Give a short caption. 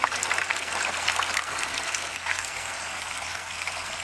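Water trickling and splashing steadily as it falls from the outlets of stacked plastic tubs into the tubs below, in a flow-through silk worm (tubifex) culture rack.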